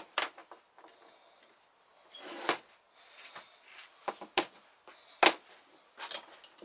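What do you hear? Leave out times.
Hacksaw cutting through a steel nail clamped in a bench vise. Scattered taps and short scrapes come first.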